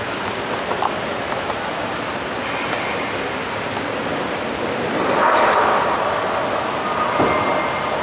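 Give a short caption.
Steady hiss of a large hall's background noise.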